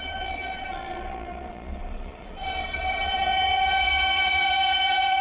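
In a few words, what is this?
train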